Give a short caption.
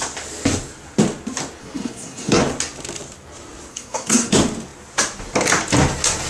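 Irregular clicks and knocks of a wooden bathroom wall cabinet being opened and handled.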